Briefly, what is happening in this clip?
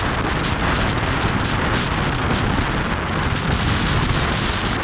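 Steady wind rushing and buffeting over the microphone of a moving bike, mixed with road and traffic noise.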